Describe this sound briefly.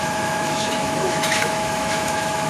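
Shrink packaging machine running with a steady hum made of a few fixed tones. Plastic shrink film crinkles as it is handled.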